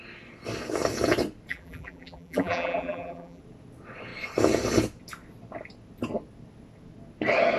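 A person slurping miso soup from a bowl: five short, airy slurps a second or two apart.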